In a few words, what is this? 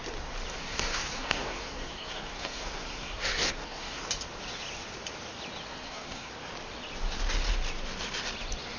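rope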